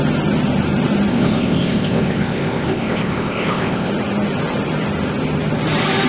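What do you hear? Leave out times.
CNC wire bending machine running as it feeds and bends steel wire: a steady machine hum under constant noise.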